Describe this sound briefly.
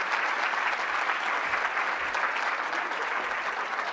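Audience applauding.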